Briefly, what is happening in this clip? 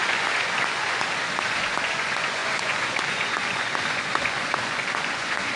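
A large audience applauding.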